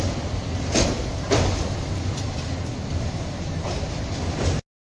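Express train coach running over a steel truss river bridge, heard from inside at an open window: a steady low rumble of wheels on rails with sharp clacks, the two loudest about a second and a half and one and a half seconds in. The sound cuts off suddenly near the end.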